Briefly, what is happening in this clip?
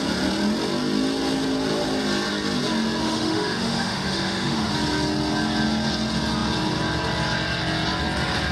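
Race car engines running loudly, as at a drag strip.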